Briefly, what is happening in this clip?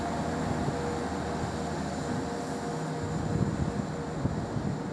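Class 175 diesel multiple unit's underfloor diesel engines idle steadily.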